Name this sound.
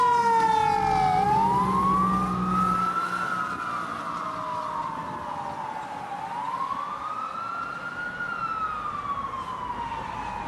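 siren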